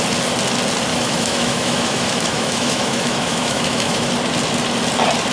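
Halved Brussels sprouts sizzling steadily in bacon fat and butter in a nonstick skillet.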